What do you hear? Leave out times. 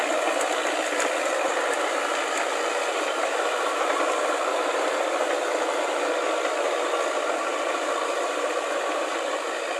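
Crawler tractor with a rotary tiller working a muddy paddy: its engine running steadily with rattling and clatter from the tracks and tiller.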